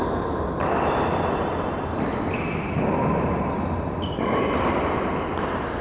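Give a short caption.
Badminton play in a large, echoing sports hall.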